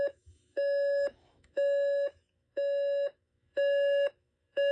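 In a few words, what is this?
alarm clock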